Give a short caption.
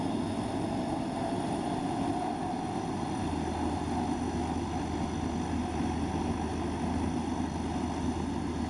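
Convair 580's Allison 501 turboprop running during an engine start, its propeller turning.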